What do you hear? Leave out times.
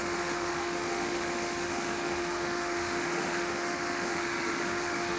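Massey Ferguson 6712 tractor's diesel engine running steadily, with a constant even tone over the engine noise, as the tractor creeps forward very slowly in its super creeper gear.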